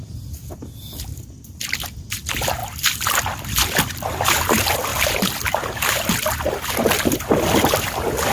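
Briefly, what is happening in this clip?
Footsteps splashing and squelching through shallow water and mud on a waterlogged path, with the water sloshing at each step.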